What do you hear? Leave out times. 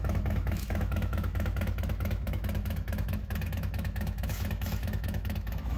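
Harley-Davidson 131 cubic inch Stage 4 V-twin, freshly started, idling through Bassani headers as its Thundermax module runs the initial idle tune.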